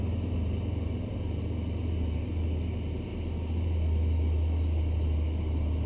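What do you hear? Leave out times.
Diesel engines of Hino hauling dump trucks running under load as they drive past, a loud low drone.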